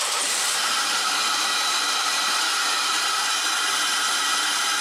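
Chevy 3800 series 3.8 L V6 starting almost at once and settling into a steady run, its fuel pump now fed through a jumper wire that bypasses the open control wire from the engine computer to the fuel pump relay. That the engine runs confirms the broken control wire as the cause of the no-start.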